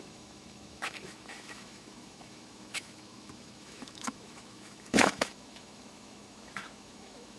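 A few scattered sharp taps and knocks from Maltese puppies moving about on a cardboard box and wire crate, the loudest a quick double knock about four and a half seconds in, over a faint steady hiss.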